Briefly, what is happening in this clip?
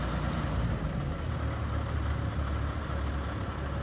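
2007 Sterling LT9500 Vac-Con vacuum truck's diesel engine running steadily.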